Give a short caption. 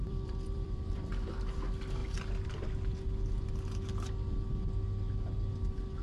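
A steady low mechanical hum carrying a few steady tones, with scattered light clicks and scrapes from a knife filleting fish on a plastic cooler lid.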